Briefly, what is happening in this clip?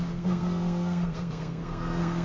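Citroën C2 R2 Max rally car's naturally aspirated 1.6-litre four-cylinder engine heard from inside the cabin, driven hard: the note climbs under acceleration and drops sharply several times as the driver lifts for corners.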